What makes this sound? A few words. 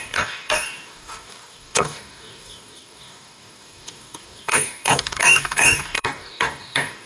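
hammer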